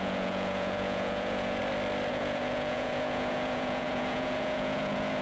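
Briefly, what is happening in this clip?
Racing car engine heard from inside the cabin, loud and unbroken under hard driving on a circuit.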